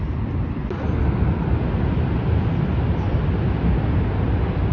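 Niagara's American Falls rushing steadily, with wind rumbling on the microphone; the sound gets louder about a second in.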